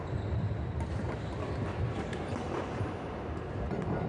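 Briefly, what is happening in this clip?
Badminton rackets hitting a shuttlecock in quick, irregular clicks over the steady rumbling din of a busy indoor sports hall.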